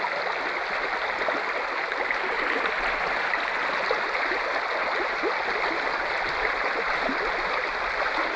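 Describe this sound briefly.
Low, shallow creek running over a rocky riffle.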